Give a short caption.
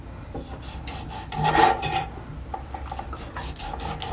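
Kitchen knife sawing through boiled octopus tentacle on a wooden cutting board, cutting thin slices: a series of rasping strokes, about five louder ones spread out.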